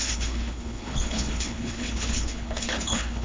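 Chrome hotel luggage cart rattling and clinking as a girl climbs onto its base and it is jostled, with irregular knocks and a couple of short metallic pings, over a steady low hum.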